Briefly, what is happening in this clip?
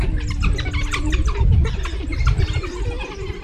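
African wild dogs twittering to each other: many short, high, bird-like chirps in quick succession as the pack wakes and gets active.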